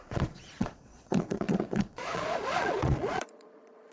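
A few sharp knocks and taps, then a creaking, scraping sound with a heavy thump near its end that cuts off suddenly. A faint steady hum remains.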